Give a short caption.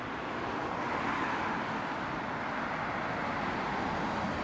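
A Volvo FL fire engine's diesel engine runs as it pulls out.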